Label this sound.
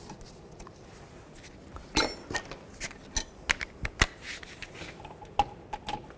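power tool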